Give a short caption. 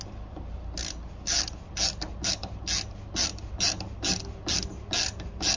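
Hand ratcheting screwdriver driving a screw back in to fasten a hood bug deflector, its ratchet clicking. A few scattered clicks come first.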